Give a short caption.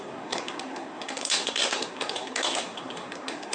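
Small parts being handled inside an opened mid-2012 MacBook Pro: irregular runs of light clicks and taps, with short pauses between them.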